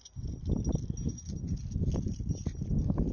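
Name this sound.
microphone noise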